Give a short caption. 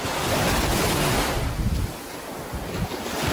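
Sea waves washing on a beach, swelling and easing in irregular surges.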